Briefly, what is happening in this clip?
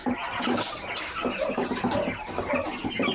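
A flock of white Polar Giant quail in a wire cage, giving many short chirps and soft calls, with scattered clicks and knocks.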